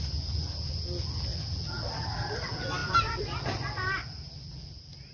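Chickens clucking in a short run of wavering calls, from about one and a half seconds in until just past four, over a steady high whine and a low rumble. A single sharp knock, the loudest sound, comes in the middle of the clucking, and everything fades near the end.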